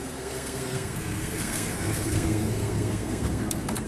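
A motor vehicle's engine running nearby, a low steady hum that swells toward the middle and eases off, with a few light clicks near the end.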